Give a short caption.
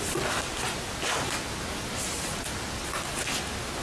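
Comic books in plastic bags being handled, with scattered rustles and crinkles of the bags.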